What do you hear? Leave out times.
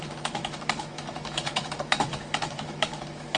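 Typing on a computer keyboard.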